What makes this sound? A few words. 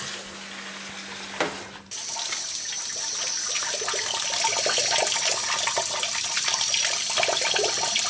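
running water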